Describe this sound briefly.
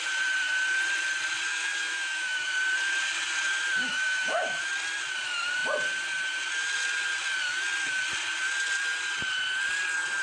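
Made By Me toy pottery wheel's small electric motor running under foot-pedal control, a steady high whine that wavers slightly in pitch.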